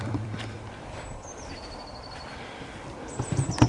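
Footsteps on a leaf-covered woodland path, with thin high whistled bird calls: one stepping down in pitch in the middle, another near the end. A low steady hum fades out about a second in.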